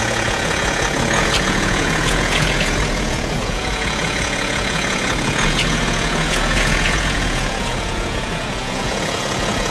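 BMW SUV's engine idling as the car creeps slowly forward on asphalt, with tyre noise and a few short clicks and crackles here and there.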